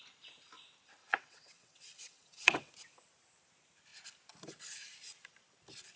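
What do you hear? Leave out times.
Hands-on food preparation: irregular sharp clicks and knocks of a knife cutting vegetables on a wooden board and of raw beef rib pieces being handled on a metal tray.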